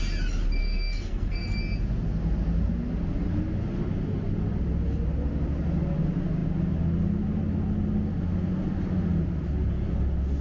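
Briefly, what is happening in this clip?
Inside a moving city bus: engine and road rumble running steadily.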